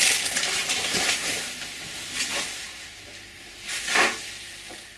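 Crinkling and rustling of a small plastic bag as parts are handled, in irregular bursts that die away near the end.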